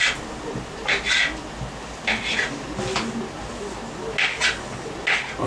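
Kitchen knife cutting smoked sausage into small sticks on a cutting board: about ten sharp, irregular taps of the blade striking the board.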